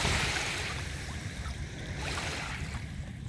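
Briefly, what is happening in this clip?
Small waves washing at a shallow, sandy shoreline, with wind gusting on the microphone in a few swells of hiss.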